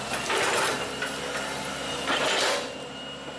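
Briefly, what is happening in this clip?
Hitachi EX120 hydraulic excavator working: its diesel engine runs steadily under a high whine, broken by bursts of clatter and knocks as the bucket digs and shifts wet mud, about half a dozen times.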